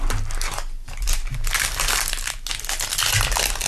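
Foil Magic: The Gathering set booster wrapper crinkling and being torn open, a dense plastic crackle that gets heavier about one and a half seconds in.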